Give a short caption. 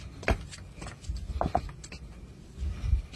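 A few sharp clicks and knocks over a low rumble.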